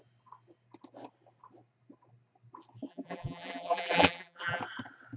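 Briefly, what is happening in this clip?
Cardboard packaging of an autographed-baseball box being opened by hand: tearing and scraping of cardboard in several bursts, with small clicks and knocks of handling in between.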